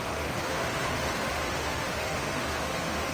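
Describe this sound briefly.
Fast, swollen floodwater rushing down a river channel: a steady, even rush of water.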